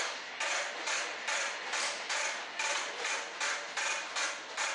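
Cured fiberglass panel being worked by hand in quick back-and-forth rasping strokes, about two to three a second, most likely as pieces are cut out of the sheet.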